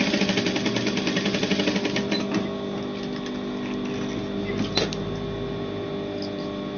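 Industrial single-needle lockstitch sewing machine stitching fast, a rapid even run of needle strokes, which stops about two and a half seconds in. A steady hum carries on after it, with a few light clicks near the end.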